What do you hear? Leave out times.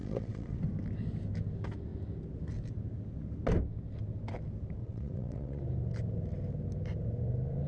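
Toyota Tacoma pickup's engine idling steadily.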